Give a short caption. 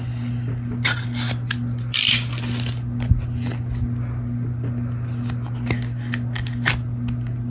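Scissors snipping and paper rustling as a kraft-paper mailer sealed with washi tape is opened. Short scattered clicks and rustles come throughout.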